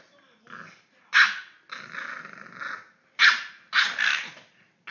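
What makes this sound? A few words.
dog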